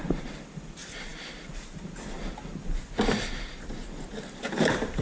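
Trim cover clips on a Tesla Model S frunk being pressed into place by hand: low rubbing and handling noise, then several sharp clicks and knocks in the second half as the clips are pushed home.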